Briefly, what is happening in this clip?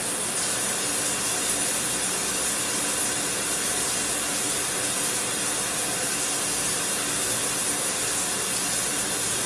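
Shower running: a steady, unbroken spray of water.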